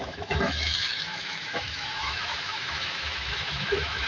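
Cubed potatoes sizzling steadily in hot oil with frying onions in a kadhai, stirred with a wooden spatula. A knock about half a second in, after which the sizzle settles in.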